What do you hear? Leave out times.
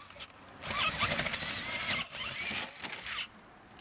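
Cordless drill with a 7/8-inch spade bit boring through a plywood panel, running in about four bursts.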